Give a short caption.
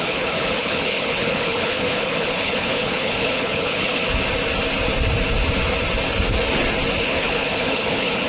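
A 60W fiber laser marking machine running.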